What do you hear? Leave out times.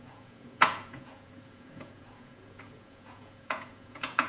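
Garrard RC 121 Mk2 record changer's mechanism cycling: a run of irregular clicks and clunks.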